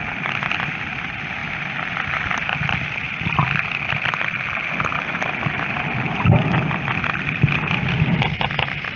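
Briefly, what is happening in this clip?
Underwater recording made with a phone in a plastic case: water sloshing and gurgling with low swells of sound, a scatter of faint clicks, and a few sharper knocks.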